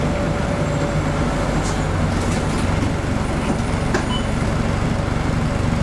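Cabin noise of a Scania N113CRB non-air-conditioned city bus: its rear-mounted 11-litre six-cylinder diesel engine running steadily along with road noise, and a few light rattles from the bodywork.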